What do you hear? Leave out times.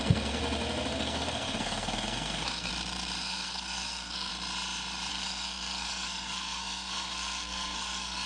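Electric belt sander running while the cut end of a copper pipe is held against the belt to take the burr off its outside edge.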